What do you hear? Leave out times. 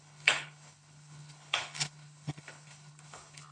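Kitchen knife chopping chocolate on a wooden cutting board.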